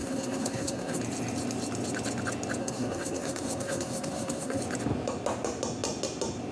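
Fork whisking egg yolks and grated Pecorino Romano into a thick paste in a stainless steel bowl, a steady wet scraping, then quick clinks of the fork against the bowl, several a second, from about five seconds in.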